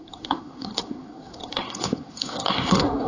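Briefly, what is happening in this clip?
Spot-welding dent puller working on a dented sheet-steel oiler can.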